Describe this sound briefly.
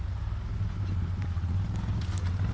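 Side-by-side off-road vehicle's engine running steadily as it drives over a rough dirt trail, a continuous low drone.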